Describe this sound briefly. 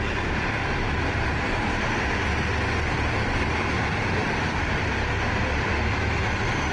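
Steady background drone of an indoor karting hall, even in level throughout, with no single knock or voice standing out.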